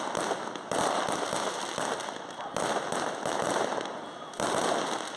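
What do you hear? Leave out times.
Aerial fireworks bursting overhead in rapid, continuous volleys of bangs and crackles, with a few brief lulls.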